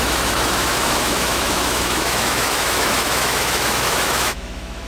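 Loud, steady rush of wind and water on a catamaran under way, with a low engine drone beneath it. About four and a half seconds in it cuts off suddenly, leaving only a quieter engine hum.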